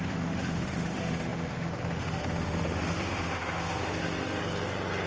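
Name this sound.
helicopter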